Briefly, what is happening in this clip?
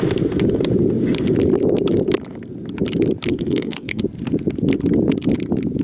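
Strong gusty wind buffeting the microphone in repeated surges, with many sharp ticks from wind-driven salt rain striking it. The waterspout's own roar is drowned out by the wind.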